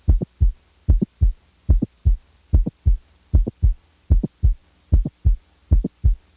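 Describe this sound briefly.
Heart sounds heard through a stethoscope.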